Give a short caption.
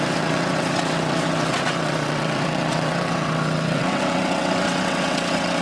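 Small engine of a portable concrete mixer running steadily with a constant drone.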